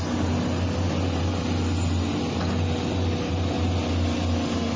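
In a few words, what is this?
excavator engine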